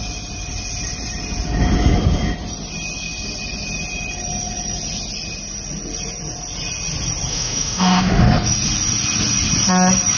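Rail track tamping machine (levelling, lining and tamping machine) approaching along the track with a steady low running noise, sounding its horn twice: a longer blast about two-thirds of the way in and a short one about two seconds later. A brief rush of noise comes about one and a half seconds in.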